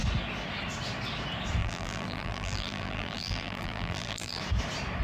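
Budgerigar giving faint short chirps while held in the hand for a beak trim, over soft handling bumps and one sharp click a little before four and a half seconds in.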